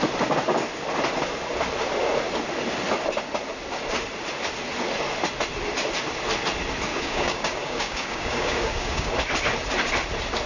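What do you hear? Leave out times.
Passenger train coaches running on the track: a steady rumbling ride noise with wheel clicks over the rail joints at uneven intervals.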